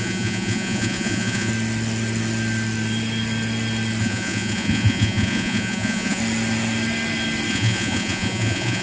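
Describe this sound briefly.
Leaf blower motor running steadily: an unbroken low droning hum with an airy hiss over it.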